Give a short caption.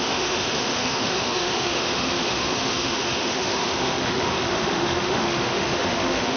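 Large sawmill band saw running and ripping through a teak log, a steady loud mixture of machine running and blade cutting wood.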